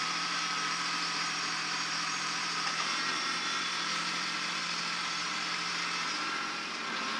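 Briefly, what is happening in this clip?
Kubota B2261 compact tractor's three-cylinder diesel engine running.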